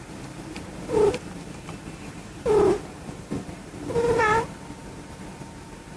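Young female Persian cat meowing: three short meows about a second and a half apart, the last a little longer, after the tail of another at the start. This is the repeated mewing of a normally quiet cat, which the owner suspects means she is in heat.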